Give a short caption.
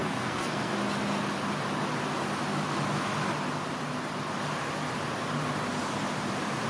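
Steady urban road-traffic noise.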